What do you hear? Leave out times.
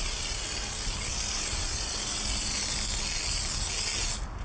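Wheel-washing sounds on a foamed alloy wheel and tyre.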